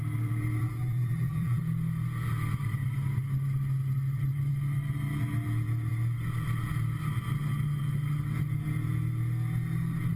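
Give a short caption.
Kawasaki ZX-6R sport bike's inline-four engine running under way, its revs rising and easing several times as it is ridden through bends, mixed with steady wind rush on the bike-mounted camera.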